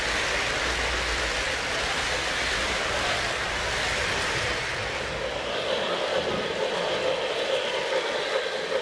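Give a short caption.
O-scale model freight train rolling past on its track: a steady rumble and clatter of wheels and cars.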